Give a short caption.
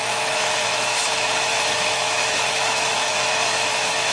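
Vacuum cleaner running steadily with a high motor whine.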